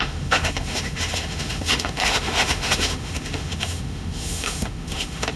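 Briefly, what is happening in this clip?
Paper banknotes being handled and slid into the clear plastic pockets of a ring-bound cash budget binder: faint, scattered rustling and crinkling of paper and vinyl, with short clicks as the binder pages are handled.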